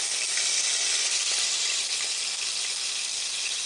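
Thin slices of marinated beef frying in hot oil in a pot: a steady high sizzle with a few faint pops.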